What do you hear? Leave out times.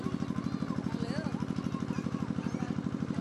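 A small engine running steadily with an even, unchanging drone. Faint voices can be heard in the background.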